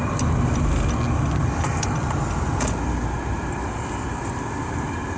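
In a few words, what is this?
car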